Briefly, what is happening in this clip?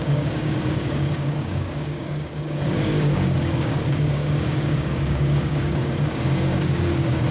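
Juki DDL-5550 industrial lockstitch sewing machine running steadily and stitching through cloth, its motor humming, with the thread tension set so it sews cleanly without breaking the thread.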